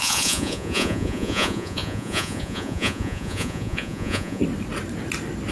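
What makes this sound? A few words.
food handling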